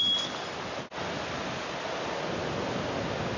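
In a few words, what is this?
disc golf basket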